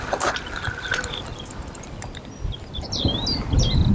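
A bird singing, with repeated high, looping whistled notes in the second half. There are a few faint clicks early on, and a low rumble builds near the end.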